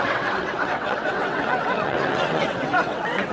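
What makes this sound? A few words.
audience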